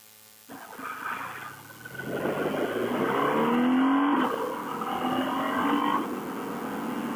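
BMW GS motorcycle pulling away from a stop and accelerating hard: the engine note climbs in pitch, drops at an upshift about four and a half seconds in, climbs again, then settles into a steady run.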